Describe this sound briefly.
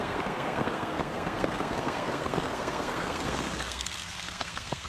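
Steady rain falling on a plastic tarp canopy and wet ground.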